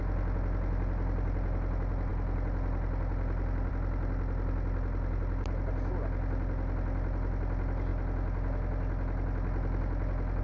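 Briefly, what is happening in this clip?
1967 Zetor tractor's diesel engine running steadily just after being started.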